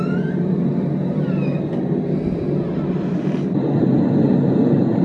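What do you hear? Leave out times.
Loud steady rushing noise with a low hum, heard as the bedroom door is opened.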